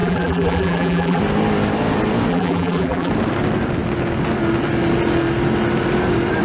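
Dirt Late Model race car's Chevrolet 604 crate V8 running hard on track, heard from inside the cockpit. The engine note shifts about two and a half seconds in and holds steady for the next few seconds.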